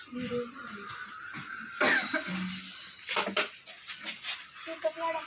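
Low, intermittent voices of people talking, with a short, sharp noisy burst about two seconds in and a few more about a second later.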